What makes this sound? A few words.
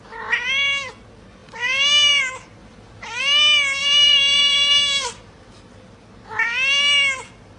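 cat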